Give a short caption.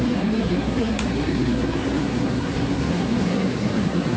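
Generator set's engine running steadily at about 1800 rpm, an even constant hum from a set turning out 60 Hz.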